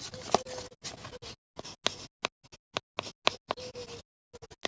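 Scattered light clicks and taps of small objects being handled at a workbench, irregular and quiet, with short silent gaps between them.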